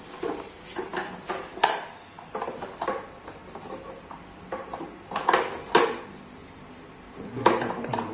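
Irregular light clinks and knocks of parts and tools being handled on a dirt bike, with a few sharper knocks now and then.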